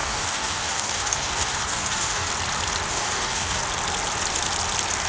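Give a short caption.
Water splashing steadily into a garden pond from its waterfall and fountain, with a low steady rumble underneath.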